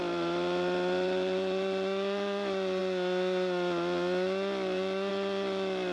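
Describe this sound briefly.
Two-stroke gas chainsaw under load, ripping a log lengthwise along the grain. The engine note holds mostly steady and dips briefly a few times.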